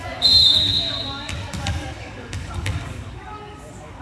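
Referee's whistle, one steady high blast of a little over a second, the signal for the serve, then a volleyball bounced on the wooden gym floor about four times as the server readies. Voices chatter in the echoing gym.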